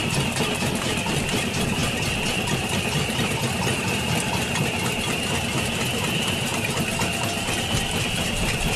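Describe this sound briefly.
Batucada samba drum group playing a fast, even beat with a heavy low drum pulse.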